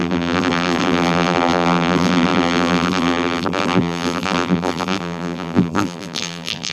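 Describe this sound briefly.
Irregular metallic clicks and clinks of a socket wrench and hand tools working the fasteners of a plastic underbody panel.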